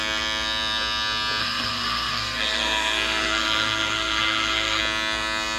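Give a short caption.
Corded electric hair clipper fitted with a 1.5 guard, running with a steady buzz as it cuts short hair on the side of the head.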